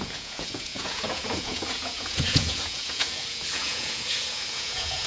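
Rubbing and scraping noise from a harness-mounted GoPro on a small dog, as fur brushes against the camera while the dog moves. Scattered clicks and knocks run through it, the loudest a little after two seconds in.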